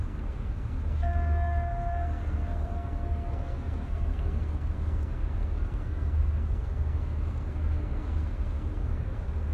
Bosporus soundscape from Istanbul Modern balcony
ship, ferry and air traffic on the Bosporus